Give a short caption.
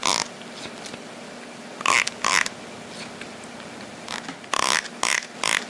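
Teeth of a blue plastic comb being strummed with a fingertip, giving short rasping zips. They come mostly in pairs.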